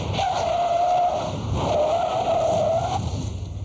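A car's tyres squealing on the road surface under hard braking, in two long, slightly wavering stretches with a short break about one and a half seconds in, over tyre and road rumble.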